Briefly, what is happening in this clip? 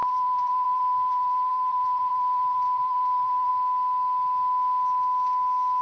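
A steady beep-like tone of one unchanging pitch from the VHS tape's audio, played through the TV while the screen shows a blank picture.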